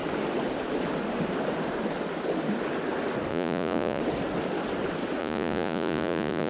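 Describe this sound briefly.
Fast river riffle rushing around the wading angler, a steady close rush of water.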